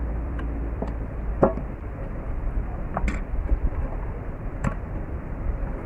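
A few sparse, light clicks and knocks, the loudest about a second in, from a bamboo stick and hand tools being handled and set against each other on the ground, over a faint steady background.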